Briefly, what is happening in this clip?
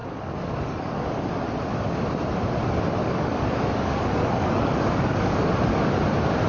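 Floodwater rushing down a swollen hill stream swollen by days of heavy rain: a loud, steady rush of turbulent water.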